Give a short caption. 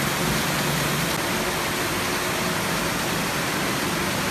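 Steady machinery noise of a fruit packing line, with conveyors carrying fruit under a print-and-apply labeler and a low hum beneath.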